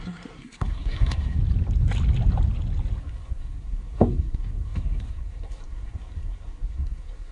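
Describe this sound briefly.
Lake water splashing and rushing along the hull of a paddled canoe, heard close to the waterline, with wind rumbling on the microphone.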